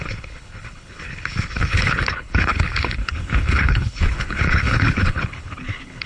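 Wind buffeting a body-worn action camera's microphone as an uneven rumble, with rustling and sharp knocks of the camera and clothing being jostled as the climber moves onto the tree; the noise gets louder about one and a half seconds in.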